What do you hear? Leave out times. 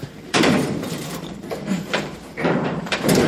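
A heavy steel door being pushed and banged on by hand, a series of knocks and thuds against it.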